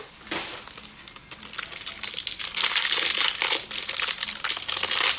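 Crinkly plastic wrapper on a stack of football trading cards being picked at and peeled open by hand, sparse at first, then thicker and louder over the second half.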